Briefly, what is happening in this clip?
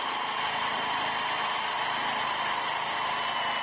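A hand-held power drill spinning a DC motor used as a generator.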